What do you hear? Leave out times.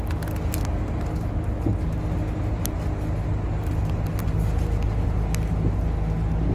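Cabin noise inside a moving city bus.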